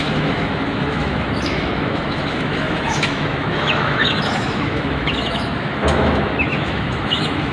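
Scattered short, high bird chirps over a steady background hiss.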